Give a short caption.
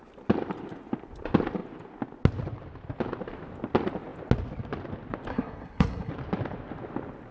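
Fireworks going off.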